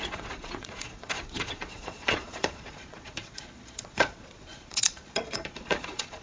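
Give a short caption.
Scattered light clicks and ticks of a long screwdriver turning a screw in the Macintosh Plus chassis by the CRT, at an uneven pace.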